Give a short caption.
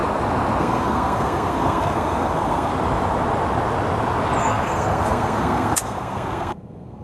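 Steady outdoor background noise, a rushing haze like distant road traffic.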